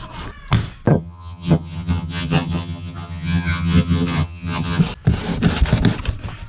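Large knife cutting and scraping fish on a concrete slab: several sharp knocks of the blade against the slab, with quick scraping strokes between them. A brief high-pitched call comes about three and a half seconds in.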